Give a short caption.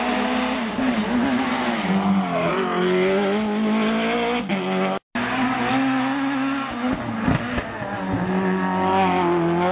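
Hill-climb race car engines revving hard, their pitch climbing through the gears and dropping as they lift off for corners, in several short runs cut together; one is a BMW E30 Touring rally car.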